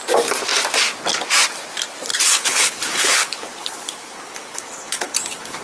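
Pencil scraping across a wooden deck board along the edge of an aluminium speed square, a run of short scratchy strokes as a cut line is marked, then a couple of light clicks near the end.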